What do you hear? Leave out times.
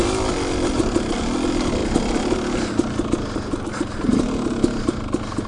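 Yamaha YZ250 single-cylinder two-stroke dirt bike engine running under way, the revs rising and falling.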